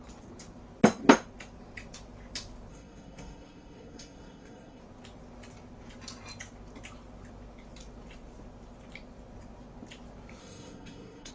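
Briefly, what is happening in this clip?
Chopsticks and utensils clinking against dishes and a pan: scattered sharp clinks, the loudest coming in quick clusters a few times, over a faint steady hum.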